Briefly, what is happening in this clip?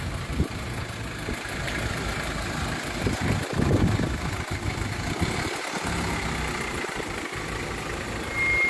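Low rumble of vehicle engines idling at the roadside.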